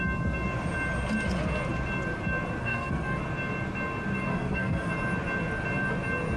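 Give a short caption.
Railroad crossing warning bell ringing steadily as the crossing activates.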